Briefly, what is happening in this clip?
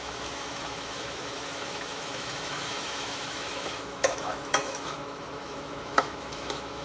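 Potatoes, carrots and meat frying in a non-stick pot with a steady sizzle.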